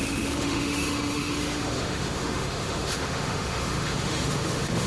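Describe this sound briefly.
Busy street ambience: vehicle engines run steadily under background voices.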